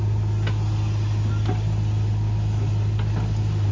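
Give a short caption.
Diesel engine of a JCB 3DX backhoe loader running steadily under load while it digs and loads soil, with a few sharp metallic knocks from the working machine.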